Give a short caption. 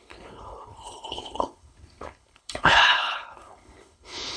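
A person slurping a sip of hot coffee.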